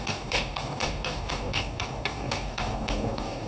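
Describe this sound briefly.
Corn masa being patted by hand into a tortilla between the palms.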